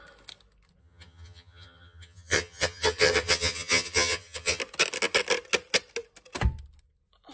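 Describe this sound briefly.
Packing tape pulled off a tape dispenser roll.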